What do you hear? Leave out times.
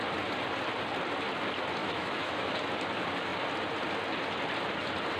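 Heavy rain falling, a steady, even hiss of downpour.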